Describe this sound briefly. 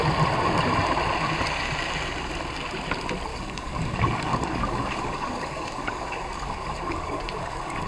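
Scuba regulator breathing heard underwater.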